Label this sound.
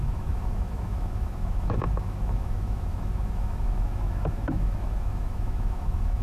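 computer mouse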